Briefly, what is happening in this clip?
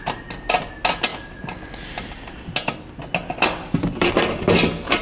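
Metal clicks and clinks as the wing nuts on a brass ship light's caged glass cover are undone by hand and the cover's metal frame is lifted off the brass body. The sharp taps come irregularly throughout.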